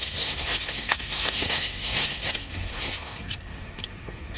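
Plastic bag and food wrapper crinkling and rustling as they are handled, dying down about three and a half seconds in.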